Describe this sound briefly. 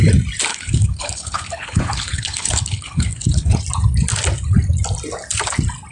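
Sea water lapping and sloshing against the hull of a small outrigger boat, with irregular slaps and splashes over a low rumble.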